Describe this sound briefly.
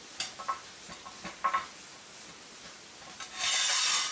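Hands working a ball of roti dough in a tin of dry wheat flour: a few soft taps and clicks.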